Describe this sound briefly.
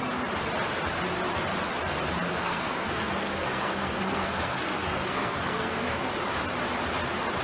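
A steady rushing hiss at an even level.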